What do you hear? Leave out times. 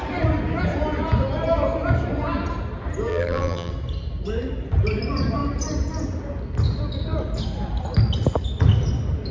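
A basketball bouncing on a hardwood gym floor during a game, with indistinct shouts and voices echoing in the hall.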